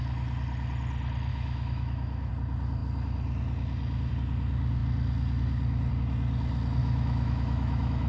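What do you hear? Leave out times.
2TE10L diesel locomotive's 10D100 two-stroke opposed-piston diesel engines working under heavy load as it hauls a freight train up a grade: a steady deep drone that grows steadily louder as the locomotive approaches.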